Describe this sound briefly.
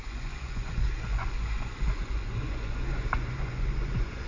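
A small 4x4's engine running as it drives through a shallow rocky stream and passes close by, with water sloshing around its wheels.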